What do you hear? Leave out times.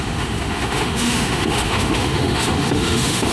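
A train running past on a local railway line.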